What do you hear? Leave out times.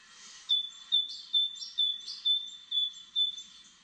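Small songbirds singing.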